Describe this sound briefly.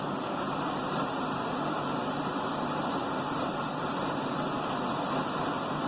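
Laser cutter's exhaust and air-assist fans running with a steady rushing noise.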